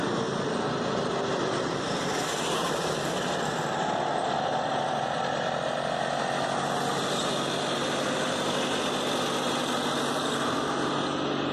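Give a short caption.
Maruti Suzuki Esteem's engine running steadily at idle during an HHO engine carbon-cleaning treatment.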